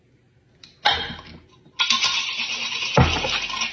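Glass mason jars and plastic straws being handled: a sharp clink about a second in, then about two seconds of steady hissy rustling with a hard knock partway through.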